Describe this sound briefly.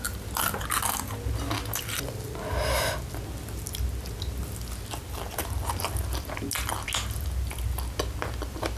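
Close-miked eating: irregular crisp bites and crunchy chewing of raw leafy greens and peeled petai (stink beans).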